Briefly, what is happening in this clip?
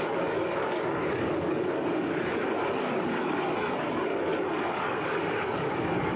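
Loud, steady jet noise from a Boeing F/A-18E/F Super Hornet's twin General Electric F414 turbofans as the fighter flies a demonstration pass overhead.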